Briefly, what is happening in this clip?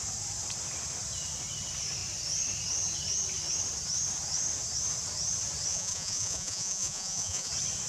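Outdoor insect chorus.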